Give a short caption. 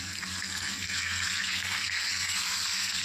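Whole sea bream frying in hot oil in a pan.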